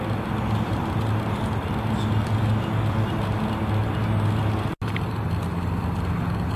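Steady rumble of distant road traffic with a low hum, dropping out for an instant about four and a half seconds in.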